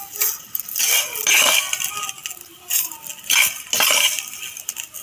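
Metal spoon clinking and scraping against a steel plate and the rim of a steel mixer-grinder jar while dry-roasted prawn chutney mixture is scooped into the jar. The strokes come one by one with short gaps, the loudest about one and three seconds in.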